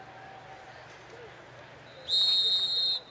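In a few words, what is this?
whistle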